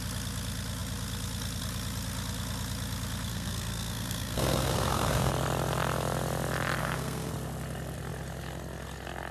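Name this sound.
aircraft engine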